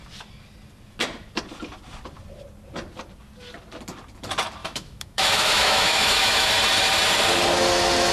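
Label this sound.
vacuum cleaner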